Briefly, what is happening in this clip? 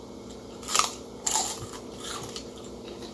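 Close-up eating sounds.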